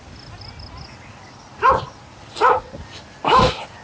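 A dog barking three times, about a second apart, starting a little under two seconds in.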